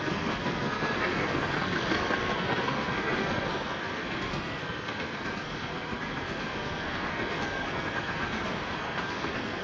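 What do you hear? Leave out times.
Empty open-top hopper cars of a freight train rolling past: a steady, continuous noise of steel wheels running on the rails.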